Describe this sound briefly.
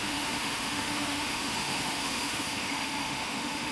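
Large vertical band saw running steadily while a board is fed through the blade: a constant mechanical hum.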